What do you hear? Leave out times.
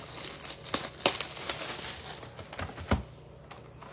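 Crinkling and tearing of wrapping as a trading-card hobby box is opened and its foil packs handled. A few scattered taps come first.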